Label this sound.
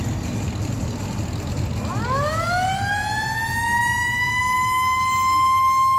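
siren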